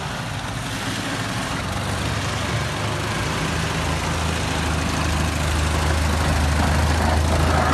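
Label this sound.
tractor engine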